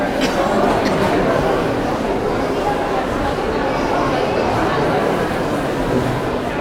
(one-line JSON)
{"title": "Heraklion Airport, departure hall - hundreds of passengers waiting in lines for check-in", "date": "2012-09-30 20:15:00", "latitude": "35.34", "longitude": "25.17", "altitude": "38", "timezone": "Europe/Athens"}